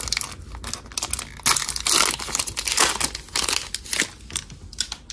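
Foil wrapper of a Panini Prizm basketball card pack being torn open and crinkled by hand: an irregular run of sharp crackles and rustles, loudest about three seconds in.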